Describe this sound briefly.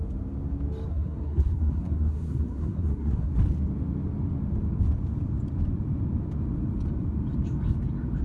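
Car pulling away.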